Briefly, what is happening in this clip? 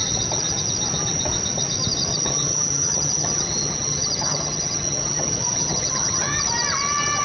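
Outdoor nature ambience: birds chirping in short repeated trills over a steady high-pitched whine.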